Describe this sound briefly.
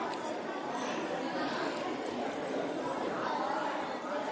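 Steady background chatter of several people talking at once, with no single voice standing out.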